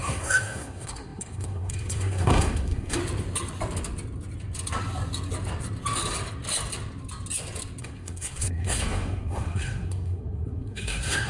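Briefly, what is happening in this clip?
Irregular metal clattering, knocking and rattling as a defrost heater element is worked into place in a walk-in freezer's evaporator coil, its metal rod and the unit's sheet-metal panels and clips knocking together.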